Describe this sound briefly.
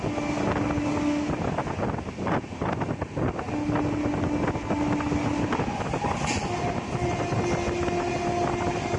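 Express passenger train running at about 100 km/h, heard from inside a coach: steady wheel and rail rumble with clattering over the rail joints. Over it come about four long, steady horn blasts as the train runs through the station.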